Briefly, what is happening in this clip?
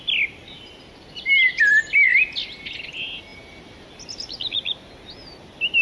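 Small songbirds chirping and singing: quick short chirps and fast trills in clusters, with brief gaps between them.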